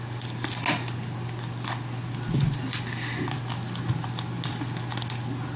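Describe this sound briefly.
Duct tape being handled.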